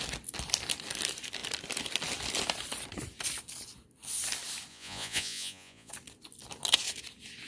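Clear plastic zip-top bag crinkling and rustling as it is handled and opened and paper cards are drawn out of it: a dense run of crackles with a short lull about halfway and a sharper crack near the end.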